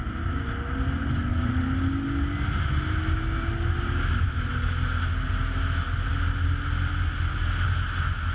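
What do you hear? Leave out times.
Zip-wire trolley running down the steel cable at high speed, a steady high whine over heavy wind buffeting on the camera microphone. A few clicks come as it leaves the platform.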